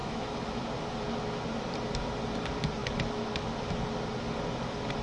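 Steady fan hum and hiss with a constant low tone, and a few light clicks about two to three and a half seconds in.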